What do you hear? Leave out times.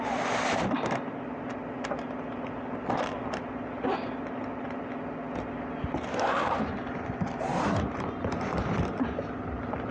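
Packaging being handled and pulled at while trying to open a hard-to-open item: irregular rustling and scraping, with a few sharp clicks or knocks.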